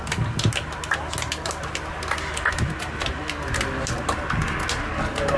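Hands slapping together as footballers shake hands in a line: a run of irregular sharp slaps and claps, the loudest about two and a half seconds in.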